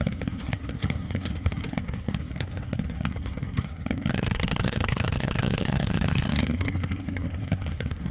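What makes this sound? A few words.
motorcycle engine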